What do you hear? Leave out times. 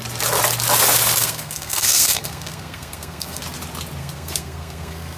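New chainsaw chain being handled and untangled, its links clinking and rattling in scattered short clicks.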